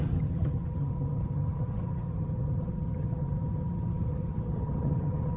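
The boom of a towed howitzer's shot dying away into a low rumble and echo over the range, fading over the first second or so and then holding steady. A broader hiss comes in near the end.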